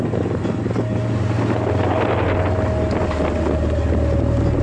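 Mountain wind buffeting the microphone over a steady low drone, with a faint steady tone coming in about a second in and sinking slightly in pitch.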